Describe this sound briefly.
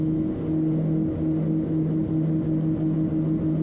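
LET L-410 turboprop engines and propellers droning steadily from the cockpit on final approach.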